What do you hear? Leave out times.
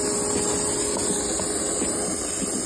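Brazing torch flame hissing steadily while heating a copper refrigerant line joint as brazing rod is fed in.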